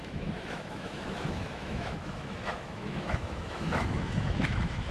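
Wind buffeting the microphone in gusts, over the wash of sea waves on the shore.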